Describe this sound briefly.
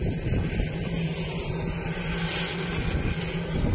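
Air Tractor AT-802 air tanker's turboprop engine running steadily on the ground, a constant loud droning hum.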